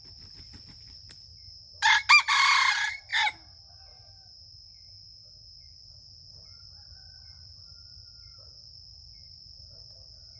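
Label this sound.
rooster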